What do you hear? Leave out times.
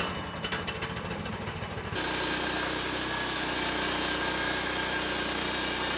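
Gas engine of a bandsaw sawmill idling.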